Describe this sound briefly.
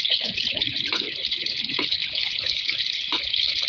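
Hotdogs sizzling in hot oil in a metal wok, a steady hiss, while a metal spatula scrapes and taps against the pan in short clicks as they are turned.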